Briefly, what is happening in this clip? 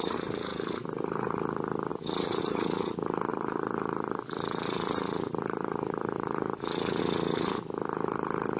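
Domestic cat purring steadily and close up while dozing.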